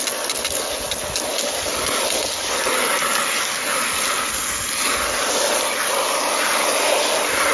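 Garden hose spraying water through a cotton T-shirt into a bucket, a steady rushing and splashing that rises and falls slightly as the stream moves.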